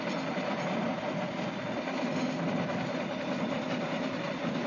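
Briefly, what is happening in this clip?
Rail cart rolling along the track: a steady drone of steel wheels on the rails with a held tone, and a few faint clicks.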